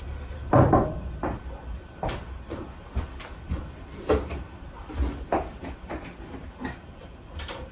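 Off-camera handling noises: a sharp knock about half a second in, then a scattered series of lighter clicks and taps, like things being moved and set down.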